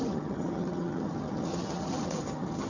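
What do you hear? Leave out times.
Water running into a stainless steel kitchen sink with splashing and handling, over a steady low hum.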